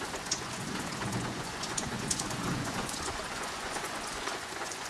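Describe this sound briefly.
Thunderstorm: steady heavy rain.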